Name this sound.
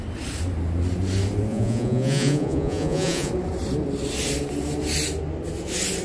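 train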